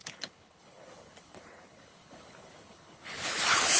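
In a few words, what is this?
rustling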